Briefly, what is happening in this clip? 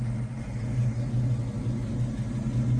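A 1967 Ford Mustang GT's 390 big-block V8 (S-code), running through its dual exhaust and idling steadily with a deep, even rumble.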